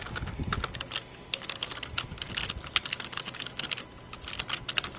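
Typing on a computer keyboard: a fast, irregular run of key clicks, with a short lull near the middle.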